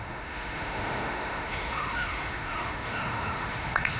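Fairly quiet outdoor ambience of a steady rushing hiss with small birds chirping, a string of short, curved chirps beginning about one and a half seconds in.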